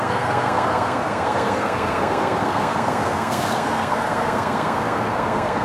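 Steady outdoor street noise: an even hum of traffic, with a brief hiss about three seconds in.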